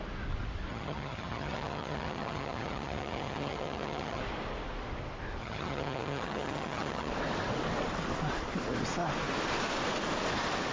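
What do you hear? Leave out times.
Small waves washing up a sandy beach, with wind buffeting the microphone.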